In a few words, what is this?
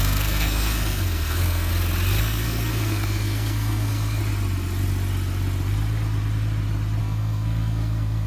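car engine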